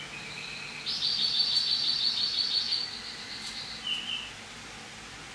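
A bird singing: a few clear whistled notes, then a fast, rapidly pulsing trill lasting about two seconds, and a short chirp near the end, over a steady low hiss.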